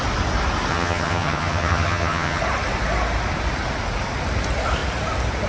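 Swollen river in flood rushing fast: a steady, even noise of moving water.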